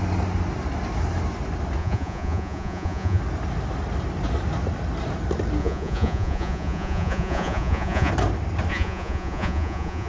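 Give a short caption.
Heavy diesel engines of dump trucks and a bulldozer running, their low drone rising and falling.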